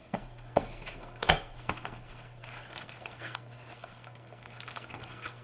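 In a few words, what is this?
foil wrapper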